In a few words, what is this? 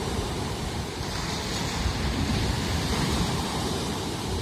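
sea waves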